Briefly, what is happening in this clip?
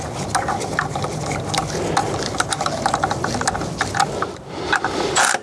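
Irregular metallic clicks and clinks of a new flywheel and its bolts being fitted by hand to a BMW N47 diesel's crankshaft.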